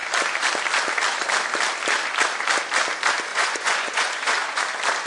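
Theatre audience applauding, the clapping falling into a steady rhythm of about four claps a second, in unison.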